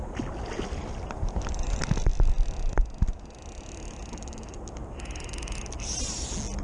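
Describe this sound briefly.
Fly reel's click-and-pawl ratchet buzzing in short spells as the line is wound and pulled, with a few sharp clicks of handling.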